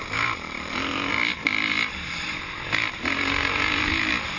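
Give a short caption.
Motocross dirt bike engine heard from on the bike, revving up and falling back over and over as the rider accelerates and backs off around the track.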